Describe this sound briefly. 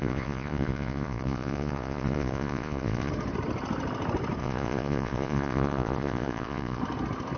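Small fishing boat's engine running.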